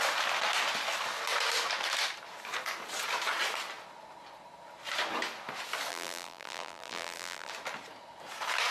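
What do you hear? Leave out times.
Wrapping paper handled on a table.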